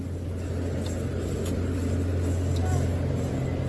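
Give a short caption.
Steady low hum of a supermarket's glass-door refrigerated milk case, its fans and cooling running, slowly growing louder while the door is held open.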